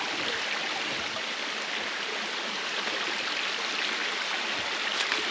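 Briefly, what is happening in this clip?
Shallow rocky mountain stream running over stones: a steady rush of water.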